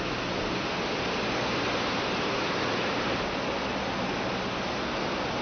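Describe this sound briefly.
Steady, loud rushing noise with a faint low hum under it: the ambient noise of a large factory hall.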